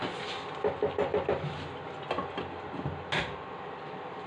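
A wooden spatula knocked quickly about five times against a frying pan, then a glass lid set down on the pan with a single sharp clack, over a steady hum.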